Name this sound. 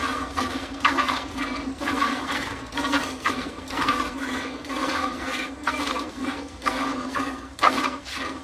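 milking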